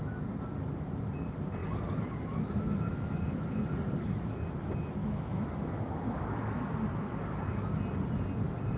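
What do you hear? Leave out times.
City bus running along the street, heard from inside, with a steady low engine and road rumble.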